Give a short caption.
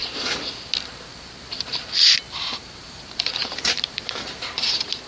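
Kenroy spinner ceiling fan coasting down after being switched off, its faint whir under irregular crinkling and rustling noises.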